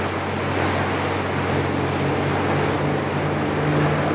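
Herring seine boats running at speed: the steady drone of their engines under the rush and splash of water off the hulls.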